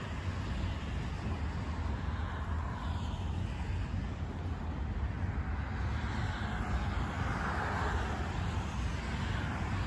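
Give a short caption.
Steady multi-lane highway traffic, with tyres and engines of passing cars.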